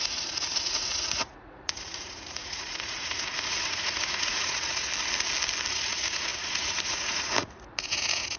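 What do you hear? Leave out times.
Stick-welding arc crackling and sizzling steadily as the electrode burns, cutting out briefly several times.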